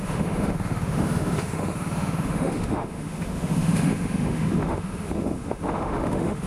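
Motorcycle engine running steadily while the bike is ridden along a lane, with wind buffeting the microphone and a few short knocks.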